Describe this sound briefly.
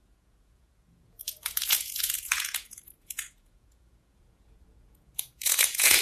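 Crispy deep-fried shredded-potato nest being broken apart and crumbled by hand.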